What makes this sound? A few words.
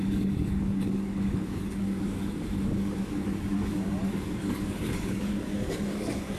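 freight train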